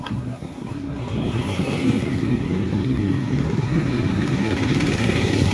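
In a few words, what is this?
hammer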